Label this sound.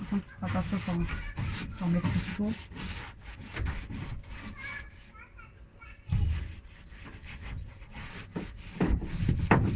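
paint roller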